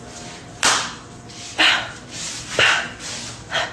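A person's short, breathy huffs, about one a second, each quickly fading.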